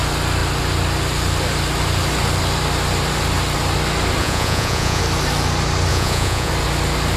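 Fire hose nozzle spraying a steady stream of water onto the hot, steaming engine compartment of a burned skid steer: a continuous hiss. Under it runs the steady drone of an engine at constant speed.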